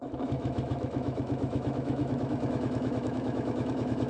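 Domestic electric sewing machine starting up about a quarter second in, then stitching at a steady, even pace with a rapid regular rhythm of needle strokes as it sews a binding strip through the quilt layers.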